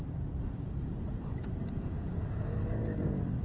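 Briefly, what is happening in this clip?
Steady low rumble of wind buffeting the camera microphone, with a few sharp knocks of gear on the kayak.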